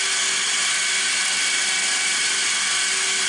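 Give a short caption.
Cheap Harbor Freight electric winch's motor and gear train running under its remote control.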